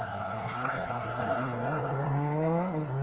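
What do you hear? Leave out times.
Nissan Silvia S15 drifting.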